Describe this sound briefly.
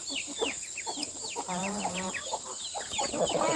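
Chickens clucking in short calls, with scattered sharp clicks and knocks and a steady high-pitched whine in the background.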